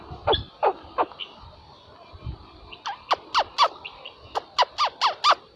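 Helmeted guineafowl calling: short sharp calls that each fall steeply in pitch, a few in the first second, then a quick run of about nine from about three seconds in.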